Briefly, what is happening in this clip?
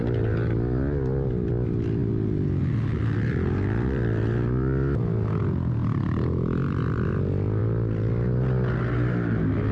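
Onboard sound of a small four-stroke pit bike engine racing, heard from the bike itself: the revs climb and drop again and again as the rider accelerates, shifts and backs off for corners.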